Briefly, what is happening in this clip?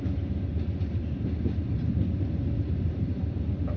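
BB 60000 diesel locomotive under way, its engine running at a steady drone together with the rumble of the train rolling on the track. A few faint clicks come through now and then.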